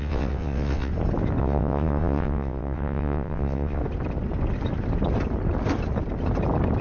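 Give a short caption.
Wind buffeting the microphone over the rumble of an open jeep driving on a bumpy dirt road, with irregular knocks and rattles from the vehicle.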